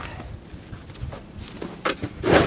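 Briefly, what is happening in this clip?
Snow shovel scraping and crunching into snow in a few short strokes.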